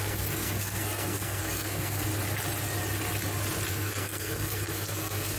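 Steady, faint sizzling and simmering of food cooking on the hob, with small crackles scattered through it.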